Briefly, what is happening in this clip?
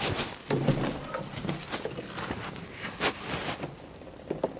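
Footsteps crunching in snow, an uneven series of crunches with no steady rhythm.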